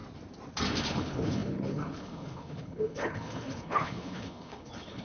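A courting pair of wolves vocalising close together: a low grumbling sound starts suddenly about half a second in, followed by a few short whimpers.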